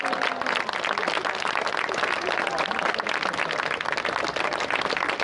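Crowd applauding: many hands clapping at once.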